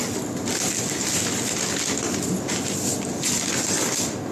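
Newspaper rustling and crinkling as a cut paper pattern is lifted and folded by hand, in a few separate bursts.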